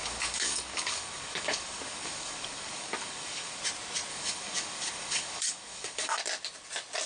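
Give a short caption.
Small clicks and knocks of a screwdriver and screws being handled at a transistor radio's wooden cabinet, scattered through.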